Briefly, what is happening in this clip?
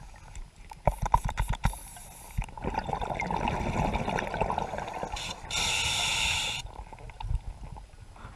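Scuba diver breathing through a regulator underwater.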